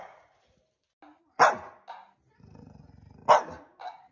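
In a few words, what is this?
dog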